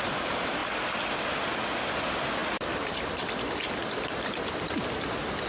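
Steady rush of flowing river water, with a few faint clicks in the second half.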